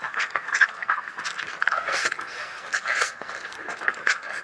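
Close-miked eating: curly instant noodles slurped and chewed, with many short wet mouth clicks and smacks and a couple of longer slurps about two and three seconds in.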